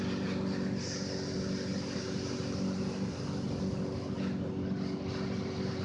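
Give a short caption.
Pontoon boat's motor running steadily at cruising speed, with the rush of water and wind along the hull.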